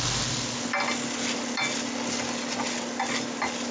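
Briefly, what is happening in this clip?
A wooden spoon stirring cooked vermicelli in a stainless steel pot.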